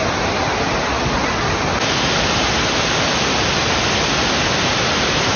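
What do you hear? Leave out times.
Kapuzbaşı waterfall: a steady rush of falling water.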